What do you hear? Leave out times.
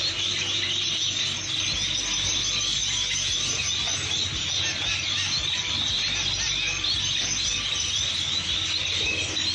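Many caged finches chirping and calling together, a dense, steady chatter of short high chirps.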